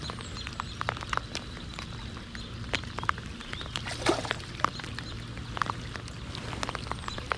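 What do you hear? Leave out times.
Water splashing and dripping beside a kayak as a hooked smallmouth bass is played to the landing net, with light rain ticking in scattered drops over a low steady hum.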